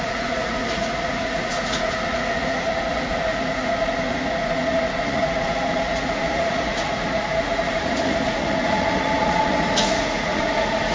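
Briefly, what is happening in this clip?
Adtranz/ABB Micas-S GTO traction inverter of a DB Class 101 electric locomotive, heard from the passenger coach coupled behind it: a steady whine of several pitched tones over running noise, its lowest tone slowly rising in pitch.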